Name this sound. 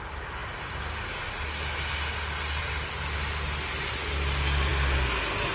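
rumble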